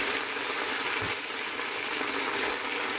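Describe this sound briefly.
Raw chicken thigh pieces sizzling as they fry in hot oil with softened onion in a pot, a metal spoon stirring and now and then knocking lightly on the pot.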